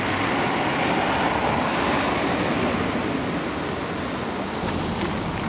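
City street traffic noise: a steady, even hum of road traffic that eases slightly toward the end.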